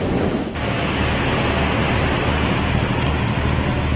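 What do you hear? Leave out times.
Small waves washing onto a sandy beach, with wind rumbling on the microphone.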